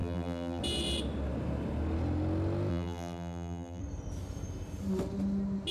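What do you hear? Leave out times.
Motorcycle engine of a TVS Apache RTR 160 4V running and revving up and down in slow stop-and-go traffic beside a bus, with engine drone all round.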